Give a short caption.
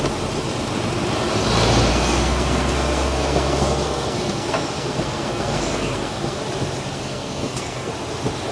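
Lorry cab interior on a wet road: the engine runs steadily under tyre noise from the wet tarmac.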